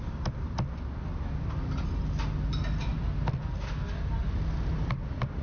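Cleaver chopping crispy roast pork on a cutting board: sharp knocks about three a second, broken by a short pause in the middle, over steady traffic rumble.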